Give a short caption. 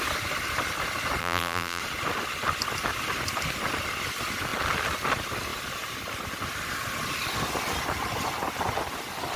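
Riding a motorcycle through traffic: wind rushing over the microphone, with engine and road noise underneath.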